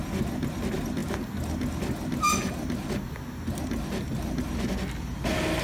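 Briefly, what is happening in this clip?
Epson L3110 inkjet printer powering up and running a nozzle-check print.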